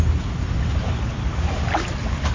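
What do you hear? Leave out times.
Muddy river water sloshing and splashing around wading legs.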